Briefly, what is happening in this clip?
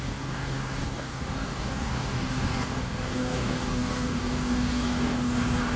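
1962 Willys Jeep FC-170 forward-control truck's engine and drivetrain running steadily under way, heard from inside the cab, with road noise.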